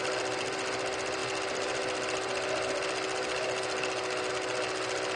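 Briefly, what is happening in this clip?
A steady mechanical hum, like a small motor running, over a constant hiss.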